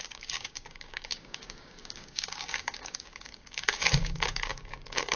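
Trading-card pack wrapper from a 2016-17 Donruss Optic basketball hobby box being torn open and crinkled in several crackly spells, with a dull bump about two-thirds of the way through.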